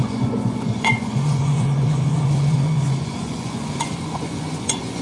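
A spoon stirring onion and tomato frying in a pot over a wood fire, with a steady low sizzle and a few sharp clinks of the spoon against the pot, about a second in and near the end.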